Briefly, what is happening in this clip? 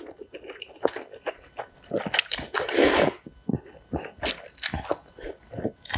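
A person eating ramen noodles in spicy broth close to the microphone, slurping loudly from a spoon several times, with wet chewing and small clicks of chopsticks and spoon in between.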